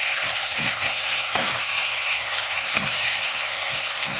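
Chicken and onion pieces frying in a thick, reducing sauce in a non-stick pan, with a steady sizzling hiss. A wooden spatula stirs them, giving a few soft scrapes and knocks against the pan.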